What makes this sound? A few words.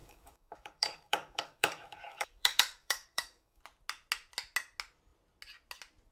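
spoon in bowl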